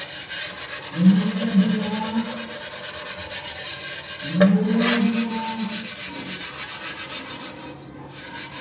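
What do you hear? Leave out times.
Steel wool scrubbing cleaning paste hard over the flat metal face of a tawa griddle: a continuous scratchy scrubbing of back-and-forth strokes, pressed down with a lot of force.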